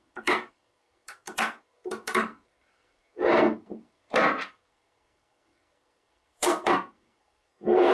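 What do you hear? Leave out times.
Small neodymium magnetic balls clicking and clattering as slabs of them are snapped together and set down.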